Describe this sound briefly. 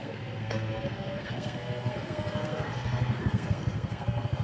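Steady low rumble of a running small engine.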